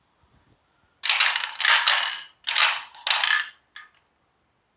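Hard plastic pieces of a ball-and-stick molecular model kit clattering as they are handled. There are four short rattling bursts starting about a second in, then a small click.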